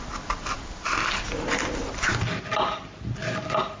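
Kitchen knife dicing a nectarine on a wooden cutting board: irregular knocks of the blade against the board, the sharpest two in the second half.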